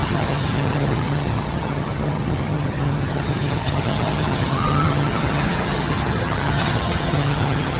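City traffic on a wet street: cars and taxis running and passing, tyres hissing on the pavement. A low engine rumble swells about three and a half to five and a half seconds in, and a faint distant siren is heard.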